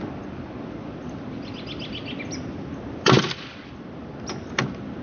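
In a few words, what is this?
nail gun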